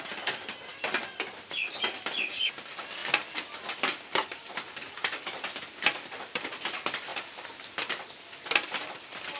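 Irregular clicks and rustles throughout, with a few short bird chirps about one and a half seconds in.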